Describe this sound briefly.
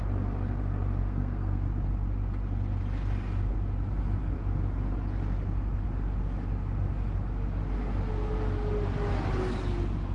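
A motor vehicle's engine and road noise heard from inside the cabin while driving, a steady low drone.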